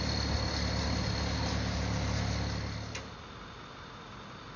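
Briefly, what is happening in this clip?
Jetter rig's John Deere 4045 four-cylinder diesel engine running under load, driving the triplex plunger pump, with the hiss of a high-pressure water jet from the hose wand.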